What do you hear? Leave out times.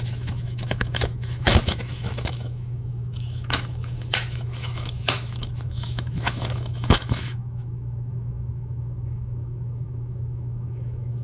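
Plastic DVD case being handled and turned in the hands: rustling with several sharp clicks and taps.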